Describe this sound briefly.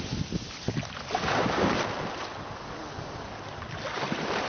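Small sea waves breaking and washing up the sand at the water's edge, the wash rising and falling as each wave comes in. Wind buffets the microphone underneath.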